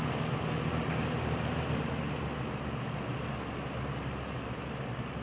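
1980s Lasko Galaxy three-speed box fan with a plastic motor running on high: a steady rush of air over a low motor hum.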